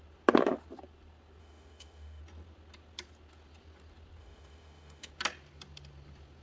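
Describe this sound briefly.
Scattered clicks and clunks of hand tools and engine parts being handled in an engine bay.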